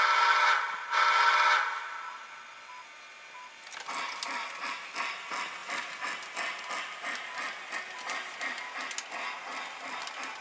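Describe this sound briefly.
Lionel LionChief Pere Marquette 1225 model steam locomotive's sound system: three whistle blasts in quick succession, the three-blast signal for backing up.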